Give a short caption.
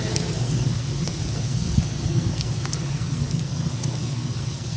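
Wood burning in a rocket heater's feed tube: a steady low rumble from the firebox draft, with a few sharp crackles from the burning wood.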